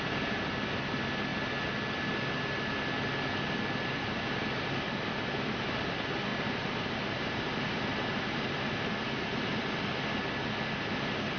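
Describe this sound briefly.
Helicopter's engine and rotors heard from inside the cabin in flight: a loud, steady drone with a constant high whine.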